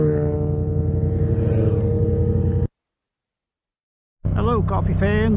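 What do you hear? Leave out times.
Motorcycle engine running while riding along the road, its note rising and falling slightly.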